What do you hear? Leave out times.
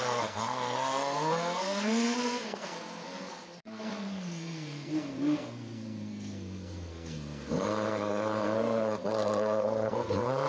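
Rally cars on a special stage, engines revving hard, the pitch climbing and dropping again and again through gear changes as each car approaches and passes. Several separate passes are cut together.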